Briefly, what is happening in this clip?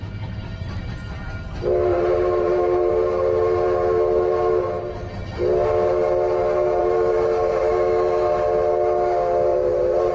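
Steam locomotive whistle on the Durango & Silverton narrow-gauge train sounding three long, chime-like blasts.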